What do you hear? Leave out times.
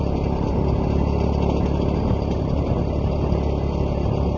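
A 4x4 vehicle's engine and road noise while driving.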